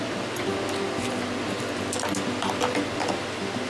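Hand tools, drill bits among them, clicking and clacking against a moulded plastic tool case as they are handled and set into place: a few sharp clicks, most of them from about halfway through, over a faint steady hum.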